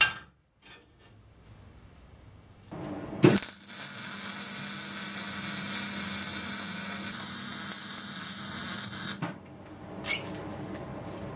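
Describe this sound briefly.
Electric arc welding on scrap steel: a sharp pop as the arc strikes.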